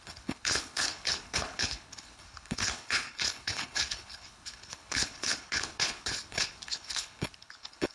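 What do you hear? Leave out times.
A deck of oracle cards shuffled by hand.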